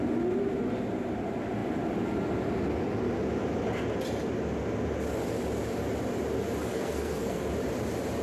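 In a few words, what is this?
car wash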